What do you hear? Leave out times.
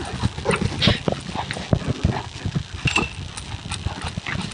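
Running footfalls thudding unevenly on grass.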